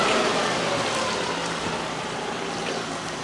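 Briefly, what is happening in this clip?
Propane-fuelled forklift engine running as the forklift drives past, revving up and back down.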